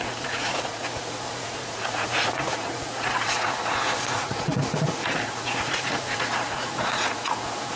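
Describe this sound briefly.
Pages of an album's photo book being turned by hand.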